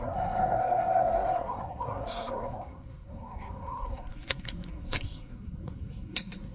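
A drawn-out pitched call that holds steady, then wavers and drops after about a second and a half, followed by a shorter call. Then a run of sharp metal clicks from hemostat forceps working a pink jig hook out of a crappie's mouth.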